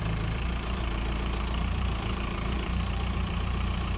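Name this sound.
backhoe engine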